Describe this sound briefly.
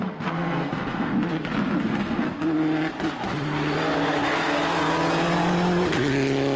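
Citroën DS3 R3 rally car's engine at full throttle, growing louder as the car nears.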